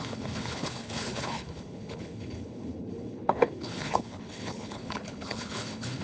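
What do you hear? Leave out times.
Ceramic mugs being unpacked from cardboard boxes: plastic wrapping crinkling and cardboard rustling and scraping, with a few sharp clinks.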